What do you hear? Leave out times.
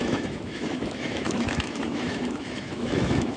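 Mountain bike descending fast on a dusty dirt trail: a continuous rush of tyre noise, with the bike rattling and knocking irregularly over bumps and roots.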